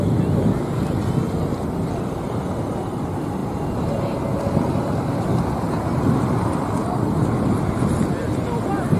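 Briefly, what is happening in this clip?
Wind buffeting an outdoor microphone: a steady low rumble that swells in small gusts, with faint distant voices under it.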